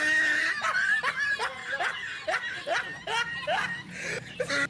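Laughter: a drawn-out first note, then a run of quick falling chuckles, about three a second, trailing off near the end.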